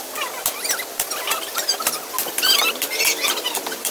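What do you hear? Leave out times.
A hoe chopping and scraping through weedy soil and dry grass: many irregular sharp strikes with rustling of the cut grass.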